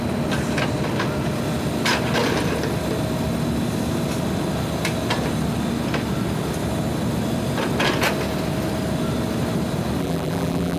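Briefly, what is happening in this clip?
SANY mini excavator's diesel engine running steadily under hydraulic load as it works its bucket, with a few sharp clanks.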